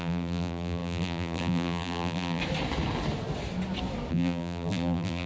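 Knife-cut noodles being slurped and chewed: a run of short wet mouth and slurping sounds, with a sharper knock about four and a half seconds in.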